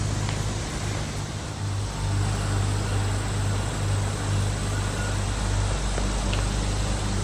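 A low, steady hum under a hiss, with two faint clicks.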